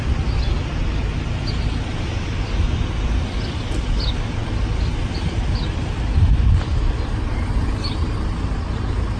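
Wind rumbling on the microphone with a few short, faint bird chirps, and a louder gust about six and a half seconds in.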